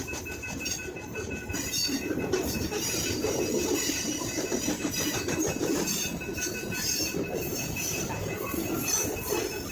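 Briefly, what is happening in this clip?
Freight train of boxcars and covered hoppers rolling through a grade crossing, steel wheels clacking over the rail joints, while the crossing bell rings steadily.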